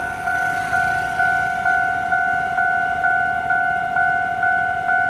Warning sound, Level crossing, Train traveling through, Sony Hi-MD MZ-RH1, Rode NT4
高雄市 (Kaohsiung City), 中華民國, February 2012